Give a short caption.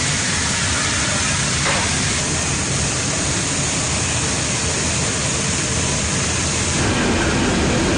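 C-17 Globemaster III's four Pratt & Whitney F117 turbofan engines, heard from inside the aircraft: a steady jet whine and rumble that changes tone a couple of times.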